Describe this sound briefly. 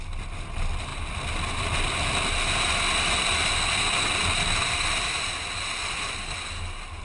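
Toyota Land Cruiser Prado driving on desert sand, heard from a camera mounted on the outside of the body: wind rushing over the microphone over a low engine and tyre rumble.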